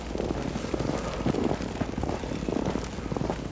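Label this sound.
footsteps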